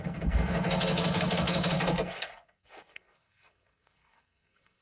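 The electric starter cranks a Kawasaki 1100 STX three-cylinder two-stroke jet ski engine, with the throttle held wide open, for about two and a half seconds, then stops. The engine turns over in an even, rhythmic beat as a compression gauge on one cylinder takes its reading.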